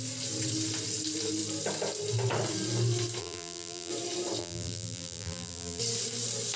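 Green and dried red chillies frying in hot oil in a pan, an even sizzle of the tempering (tadka), with a few sharp clicks as the pan is moved on the burner.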